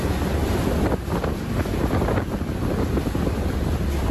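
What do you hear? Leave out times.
Ferry's engines running with a steady low rumble, mixed with rushing water and wind buffeting the microphone.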